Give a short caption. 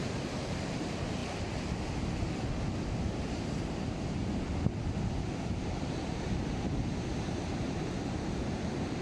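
Ocean surf breaking and washing over a rocky shore ledge in a steady rush, with wind buffeting the microphone.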